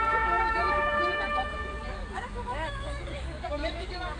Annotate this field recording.
27.09.2008 16:45, kottbusser damm after skater marathon, huge traffic chaos, two drivers obviously just have had a fight, one is attacking a policemen, which causes him trouble...